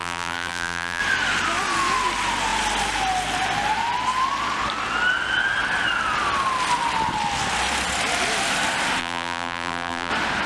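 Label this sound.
siren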